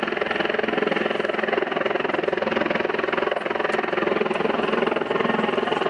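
Helicopter running close by: a loud, steady rotor and engine drone that does not let up.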